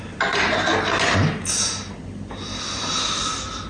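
A person's breath: a short noisy exhale about half a second in, lasting about a second, with a sharp click near its end.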